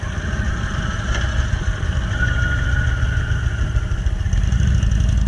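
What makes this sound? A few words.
motorcycle engine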